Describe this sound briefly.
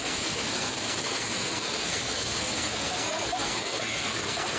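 Steady rush of a fast-flowing river running around boulders.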